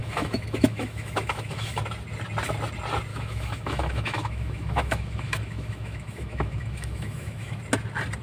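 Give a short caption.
Kittens' paws and claws scratching and pattering on cardboard boxes as they play-fight.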